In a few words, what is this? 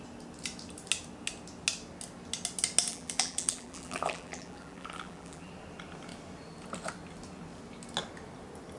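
ice cubes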